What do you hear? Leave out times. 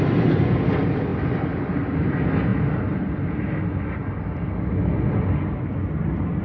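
Jet aircraft flying over in formation: a loud, steady engine rumble with a high whine that slowly falls in pitch.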